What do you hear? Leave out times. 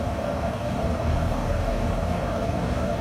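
Camp Chef pellet grill's combustion fan running steadily, a constant hum over a low rumble, as the Savannah Stoker controller holds the grill near its 225° set temperature.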